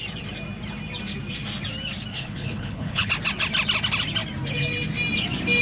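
Parrot nestlings calling: thin high chirps at first, then about three seconds in a fast, loud run of repeated chirps, then louder buzzy squawks near the end.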